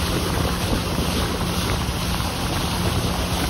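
Motorboat under way at sea: a steady low engine hum under wind buffeting the microphone.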